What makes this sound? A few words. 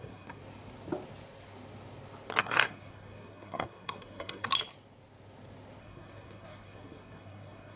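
knife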